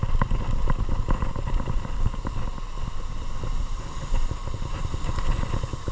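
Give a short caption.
Motorcycle running steadily under way: a constant engine rumble blended with a dense road and wind noise haze, with no let-up.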